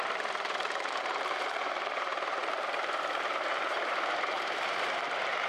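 AgustaWestland Apache AH1 attack helicopter in flight: a steady, dense rush of rotor and twin-turbine noise that grows slightly louder towards the end.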